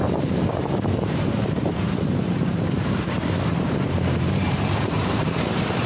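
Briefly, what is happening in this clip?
Street traffic heard from a moving bicycle: motorcycle and car engines running close by over a steady rush of wind on the microphone.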